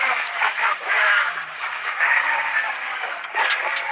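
Rally car engine heard from inside the cabin at stage pace, its pitch rising and falling through the bends, with a few short sharp clicks.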